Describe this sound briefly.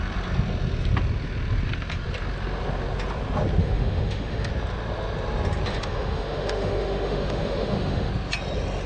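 Scattered clicks and knocks of a helmet being hooked onto a small key-operated Yamaha helmet lock under a motorcycle seat, with the key being worked. They sound over a steady low rumble.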